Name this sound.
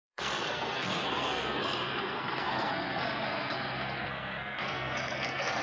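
skid steer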